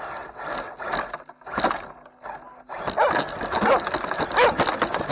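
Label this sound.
dog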